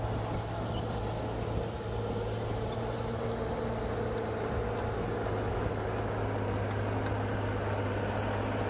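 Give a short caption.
Diesel engine of heavy earthmoving machinery running steadily at an even pitch.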